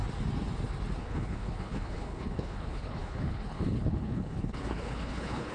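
Diesel engine of a Trường Giang 8-tonne four-wheel-drive dump truck running as the truck moves slowly over a dirt track, a steady low rumble. The higher hiss drops away abruptly about four and a half seconds in.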